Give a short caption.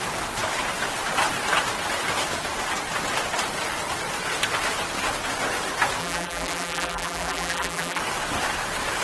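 Steady heavy rain falling on leaves and ground.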